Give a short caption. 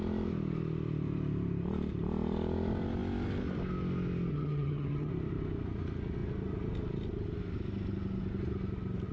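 Small gas dirt bike engine running under throttle while riding, its pitch climbing and dropping again and again as the rider accelerates and eases off.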